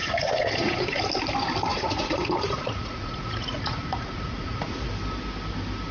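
Water poured from a plastic bottle into a drinking glass: a splashing, gurgling stream for about three seconds. Then it goes quieter, with a few faint clicks.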